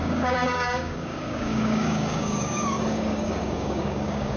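A tractor-trailer's air horn gives a short blast within the first second, then the truck's diesel engine runs steadily as it drives past.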